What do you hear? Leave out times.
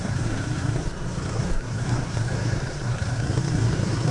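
Engine of a motorized outrigger boat (bangka) running steadily under way, a constant low drone.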